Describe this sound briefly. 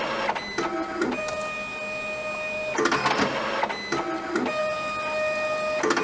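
HID Fargo DTC4250e ID card printer running a colour test print.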